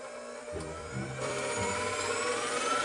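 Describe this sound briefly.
KitchenAid stand mixer motor whirring as its whisk whips milk and meringue powder into foam.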